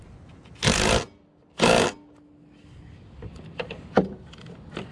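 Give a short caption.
Ratchet wrench clicking in four short bursts.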